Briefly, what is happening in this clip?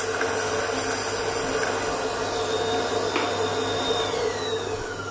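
Dental suction unit running steadily with a hum.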